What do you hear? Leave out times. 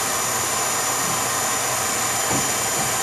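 Steady hiss and hum with a few fixed tones and a few faint clicks, unchanging throughout: background noise on the transfer of a silent 8mm home movie.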